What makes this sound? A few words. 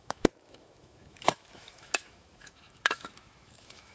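hand saw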